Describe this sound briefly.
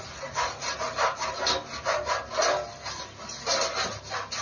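Silicone pastry brush rubbing oil across a perforated stainless-steel steamer plate, in a quick run of irregular scraping strokes.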